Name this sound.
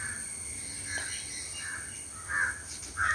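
crow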